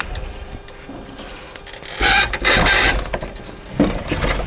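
A steel walk-behind lawnmower being tipped onto its side on a wooden table: its wheels and deck scrape and rub against the boards, with a sharp knock about four seconds in.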